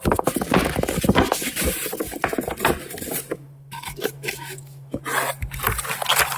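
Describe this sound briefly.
Kitchen foley: irregular clusters of sharp knocks, clicks and crackling from kitchen utensils being handled.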